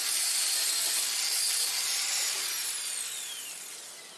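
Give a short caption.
Steady abrasive rubbing on wood, as in sanding a wooden chair by hand.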